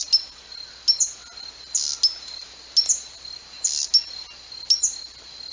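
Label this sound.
hummingbird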